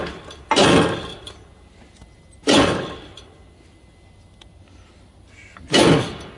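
Three sharp metallic clanks with short ringing, about a second in, near three seconds and near the end: heavy steel press adapter cups being set down and knocked against a torque-rod bushing on a press, while fitting a new silent block.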